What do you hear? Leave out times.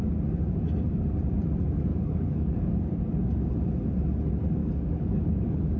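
Airbus A320 cabin noise in the climb just after takeoff: the jet engines and rushing air make a loud, steady low rumble, heard from inside the cabin at a window seat.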